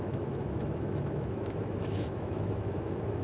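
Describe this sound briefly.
Steady road and engine noise inside the cabin of a car driving at road speed, a low even hum without distinct events.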